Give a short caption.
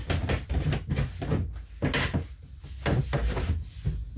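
Parts being handled in a plastic storage tote: irregular clunks and rattles.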